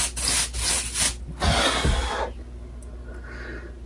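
A quick run of about five short rubbing strokes, then one longer stroke that stops about two and a half seconds in.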